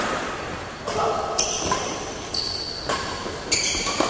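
Badminton rackets striking a shuttlecock in a fast doubles rally, about six sharp hits in quick succession that echo in the hall. Short high squeaks of shoes on the court follow several of the hits.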